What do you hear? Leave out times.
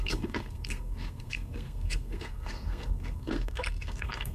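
Close-miked chewing of crunchy food with the mouth closed: a dense run of small crunches.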